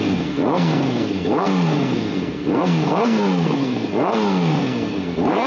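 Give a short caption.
2019 Kawasaki ZX-6R 636 inline-four with a Two Brothers aftermarket exhaust, idling steadily.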